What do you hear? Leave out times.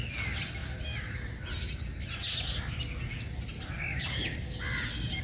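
Several small birds chirping and calling without pause, many short overlapping calls, over a low steady rumble.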